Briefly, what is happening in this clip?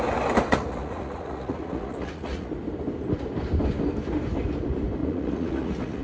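Red Meitetsu electric trains running on the Bisai Line.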